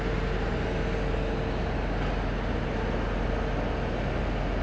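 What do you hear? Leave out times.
TIG welding arc on a steel pipe joint: a steady hiss over a low, even hum.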